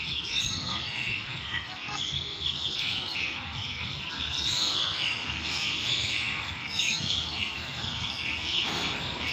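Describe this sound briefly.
A dense chorus of many small birds chirping and twittering at once, high-pitched and continuous.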